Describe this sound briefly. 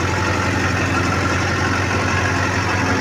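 John Deere 5078 tractor engine running steadily under load, pulling a 14-disc offset disc harrow through tilled soil.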